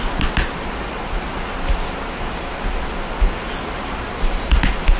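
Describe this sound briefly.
Computer mouse clicks: several sharp, separate clicks.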